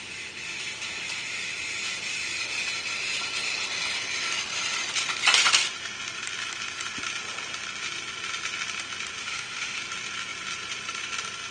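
Motorized toy train engine running along plastic track, its small motor and gears whirring steadily. A brief, much louder burst of noise cuts in about halfway through.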